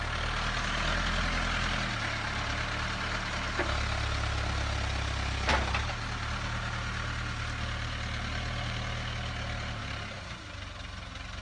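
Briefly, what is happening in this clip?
JCB 3CX backhoe loader's diesel engine running as the machine works, pushing and spreading soil with its front bucket; the engine note rises and falls with the load.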